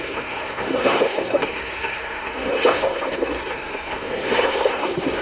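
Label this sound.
steam wand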